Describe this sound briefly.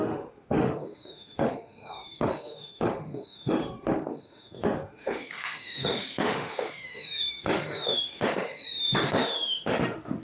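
Fireworks going off in a long, irregular string of loud bangs and crackles.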